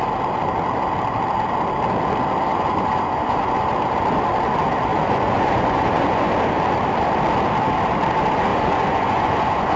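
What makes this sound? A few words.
wind noise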